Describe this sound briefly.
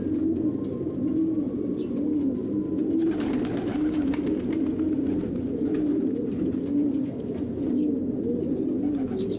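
Several domestic fancy pigeons cooing continuously, their low warbling calls overlapping one another.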